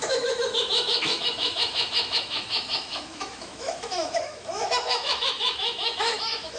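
Hearty laughter in quick repeated ha-ha pulses, most likely a laugh added in the edit, since the people on screen are only walking.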